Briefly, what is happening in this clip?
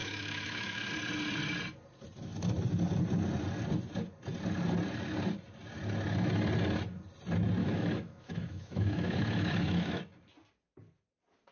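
Gouge cutting a walnut bowl blank spinning on a wood lathe: a continuous scraping hiss of the cut, broken by short gaps as the tool is lifted and repositioned.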